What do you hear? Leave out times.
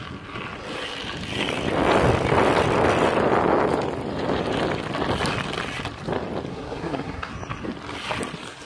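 Wind buffeting the microphone over the rattle and crunch of a mountain bike rolling along a dirt and gravel track.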